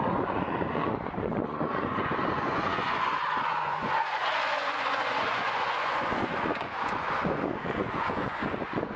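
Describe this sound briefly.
Car tyres squealing almost without break as cars drift sideways at high speed on asphalt, with engine noise under the screech. The squeal wavers in pitch and drops briefly a couple of times.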